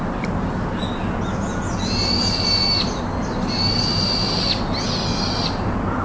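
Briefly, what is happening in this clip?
Wild birds calling over a steady outdoor background hiss.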